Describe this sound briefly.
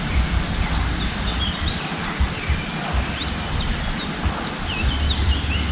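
Wind buffeting the microphone in gusts over a steady outdoor hiss, with small birds chirping at intervals in the background.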